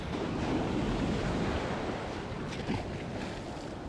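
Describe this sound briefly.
Ocean surf washing up the beach with wind buffeting the microphone.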